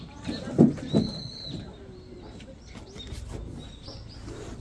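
Birds chirping and calling, with a short high whistled note a little over a second in. Two soft thumps about a second in, from camping gear being set down inside the tent, are the loudest sounds.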